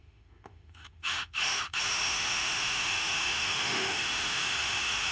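Milwaukee Fuel cordless driver sinking a self-drilling roofing screw into steel pipe: two short spins a little over a second in, then a steady high whine for about four seconds as the screw drills through the pipe wall.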